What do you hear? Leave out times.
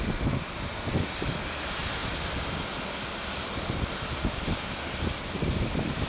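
Steady hiss of jet aircraft engines running across the airport apron, with gusts of wind buffeting the phone's microphone.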